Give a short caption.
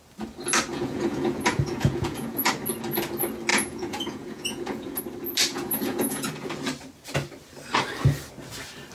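Hand-cranked die-cutting machine rolling a die and its cutting plates through.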